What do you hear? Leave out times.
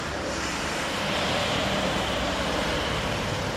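Airbus A330-300 jet engines running at takeoff power as the airliner rolls down the runway, heard from across the airfield.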